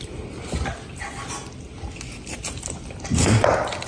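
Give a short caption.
Raw whole chicken being deboned by hand: soft, scattered sounds of fingers working the meat and skin away from the ribcage.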